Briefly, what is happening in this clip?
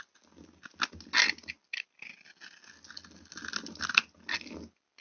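A knife blade scraping over scored bars of dry soap, shaving off small cubes and crumbs with crisp crunching. It comes in repeated strokes and bursts separated by short pauses.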